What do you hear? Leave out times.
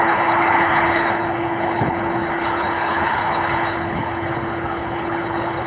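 Four turbofan engines of a Boeing 747-400 freighter running at taxi power: a steady jet whine and hum over a rushing noise.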